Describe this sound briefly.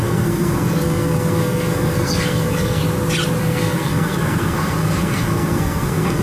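Steady low outdoor rumble with a faint hum.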